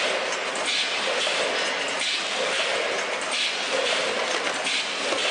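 Automatic snack-food bagging machine running: a steady mechanical clatter that swells about once a second with each bagging cycle.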